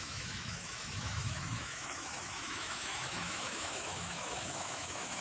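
Street fountain's water jets splashing into the basin: a steady rushing of water that grows slightly louder.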